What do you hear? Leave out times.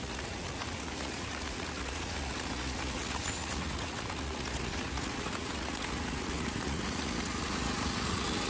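Rain falling steadily on the street.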